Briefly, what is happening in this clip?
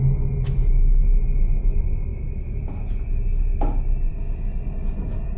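A low steady rumble with a faint steady high whine above it, and a few separate soft knocks: footsteps on wooden stairs.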